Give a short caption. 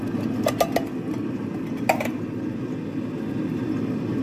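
Canned pinto beans and their liquid poured from a can into a slow cooker of diced onions, with several short sharp knocks of the can against the pot. A steady low hum runs underneath.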